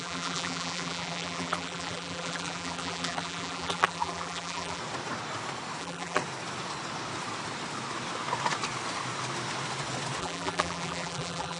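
Miniature-railway steam locomotive, a scale replica of a Merchant Navy class Pacific, running toward and past with a long passenger train: a steady running noise with a few sharp clicks scattered through it.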